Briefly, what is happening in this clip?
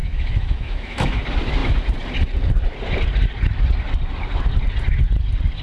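Steam-hauled train of LMS Royal Scot Class 46115 Scots Guardsman running past and away, a loud low rumble throughout.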